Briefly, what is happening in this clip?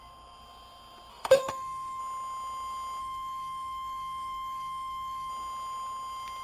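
NOAA Weather Radio warning alarm tone, a steady single-pitch tone near 1 kHz, playing through a weather alert radio's small speaker.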